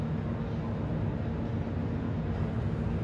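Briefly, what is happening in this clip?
Steady low hum inside a Seoul Subway Line 1 car standing at a station with its doors closed.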